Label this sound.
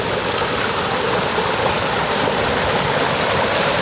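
stream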